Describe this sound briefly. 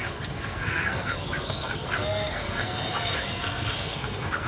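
A mix of animal and bird calls.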